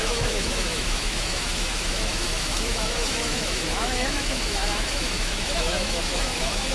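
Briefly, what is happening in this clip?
Busy street-market ambience: a steady hum of traffic with indistinct voices of people talking in the background.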